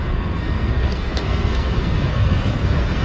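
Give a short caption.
Steady low rumble of city street traffic.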